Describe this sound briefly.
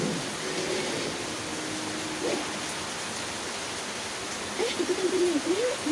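Television broadcast audio played through a loudspeaker, faint and muffled under a steady hiss.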